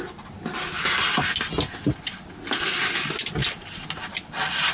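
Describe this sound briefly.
Craft knife drawn along a steel ruler, slicing through glider foam in repeated slow strokes.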